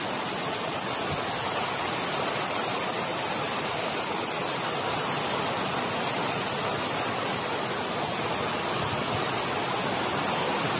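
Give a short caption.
Heavy typhoon rain pouring down as a steady, dense hiss.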